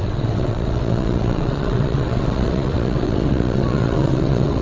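Motorcycle engine running steadily at low speed as the bike is ridden, a steady low rumble with road noise.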